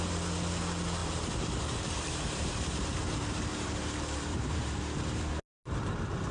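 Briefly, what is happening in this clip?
A small motorboat's engine running steadily under way through floodwater, with water rushing past and wind on the microphone.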